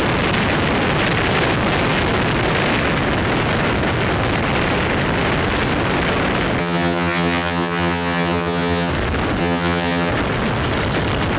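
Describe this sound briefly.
Heavy wind rumble buffeting the microphone of a moving motorbike, with the bike's running noise underneath.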